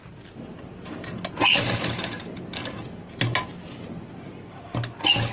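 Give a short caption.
Household sewing machine stitching in short runs that start and stop.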